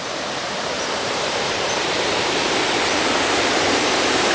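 Water rushing steadily over a small dam's spillway, a continuous roar of falling water that grows louder over the first few seconds.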